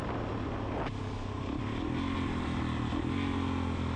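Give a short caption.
Motorcycle engine running under way, heard from a camera on the bike, its pitch rising and falling several times as the rider speeds up and eases off.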